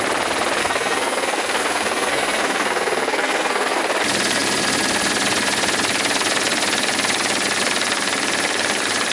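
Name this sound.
helicopter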